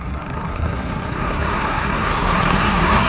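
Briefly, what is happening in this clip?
Truck engine sounds running and revving.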